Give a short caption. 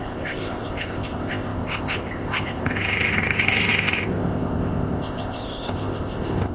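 Steller's jay giving harsh, raspy calls.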